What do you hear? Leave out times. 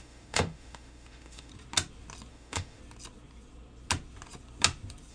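Stiff chrome baseball trading cards being flipped through one at a time by hand.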